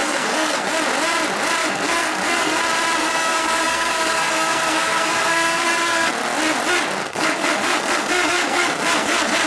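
Glow-fuel Wankel rotary model aircraft engine running at high speed, a loud high-pitched buzz. Its speed holds steady through the middle, then wavers up and down over the last few seconds.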